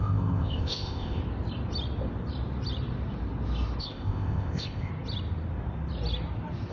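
A small bird chirping over and over, short high notes about two a second, over a steady low rumble.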